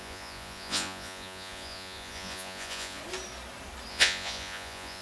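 Two sharp smacks of the helper's stick striking the dog on the bite sleeve, a weak one a little over half a second in and a louder one about four seconds in. Small birds chirp in quick high notes.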